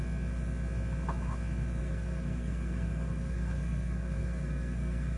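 Steady low electrical hum, with a couple of faint soft ticks about a second in.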